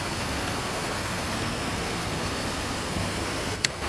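Steady hiss of recording background noise, with a single short click near the end from a computer mouse button.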